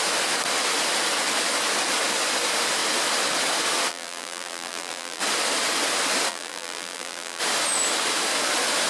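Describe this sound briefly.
Shallow mountain stream flowing over a stony bed, a steady rush of water through a small riffle.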